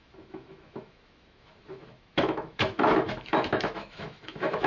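Banana squelching and knocking against the rim of a glass bottle as it is pressed onto the neck and pulled in by the vacuum of the cooling steam. It starts with a few faint taps, then about two and a half seconds in a loud, rapid run of thuds and clicks.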